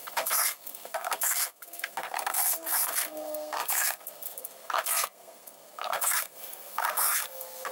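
Cordless drill-driver driving screws into the plastic bottom case of a Yamaha MOXF8 keyboard. It runs in a quick series of short bursts, one after another, with metallic scraping and clicking as the screws go in.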